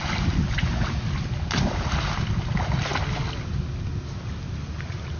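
Macaques splashing into and paddling through lake water: a splash at the start, a louder one about one and a half seconds in, and smaller ones between, over low wind rumble on the microphone.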